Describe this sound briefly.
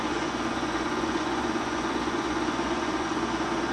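Bell & Howell 253-A 8mm film projector running, a steady, unchanging mechanical hum.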